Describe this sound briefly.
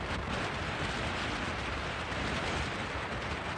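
Heavy wind buffeting on the microphone of a speeding open motorboat, mixed with the rush of water along the hull and the drone of its motor.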